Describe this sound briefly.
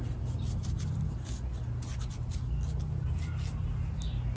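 A thin tool scratching and picking loose soil from a cedar seedling's root ball.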